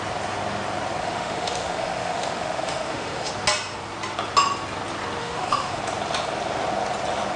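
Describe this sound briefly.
Chopsticks and spoons clinking against bowls and a metal pan during a meal.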